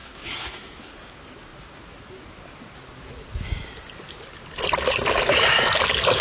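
A few faint knocks and a low thud, then, about four and a half seconds in, coconut water poured from a freshly opened green coconut splashes and trickles loudly into a blackened metal cooking pot.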